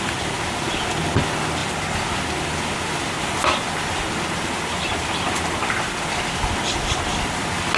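A kitchen knife knocking sharply on a wooden cutting board three times while a tomato is sliced, the last knock the loudest.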